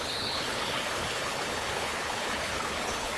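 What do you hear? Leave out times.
Woodland ambience.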